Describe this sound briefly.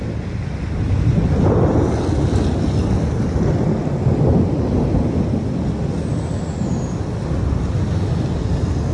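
Thunder rumbling continuously in long rolling waves, with about four louder swells through the storm.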